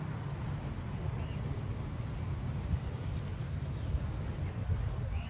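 Outdoor wind rumble on the microphone, with a few short, high bird chirps scattered through.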